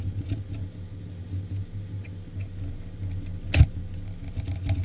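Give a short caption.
Small clicks, taps and scraping of a sword hilt being taken apart by hand: the brass pommel unscrewed and the wooden grip worked off the metal tang.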